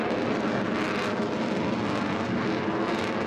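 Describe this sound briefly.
Avro Vulcan bomber's four Rolls-Royce Olympus turbojets as it banks overhead: a loud, steady jet roar that neither rises nor falls.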